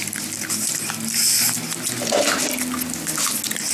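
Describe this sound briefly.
A pug biting and chewing on a hard candy stick held out to it: uneven crunching and gnawing clicks throughout.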